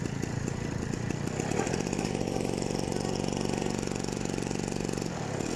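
A small engine running, rough and uneven at first, then settling into a steady idle from about one and a half seconds in until near the end.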